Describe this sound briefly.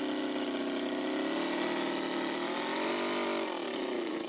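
Miniature working model of a Ferrari V8 engine comes in suddenly and runs, revved up and down several times with its pitch rising and falling.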